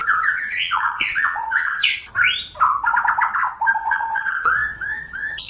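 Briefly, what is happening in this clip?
White-rumped shama (murai batu, Pasaman type) singing.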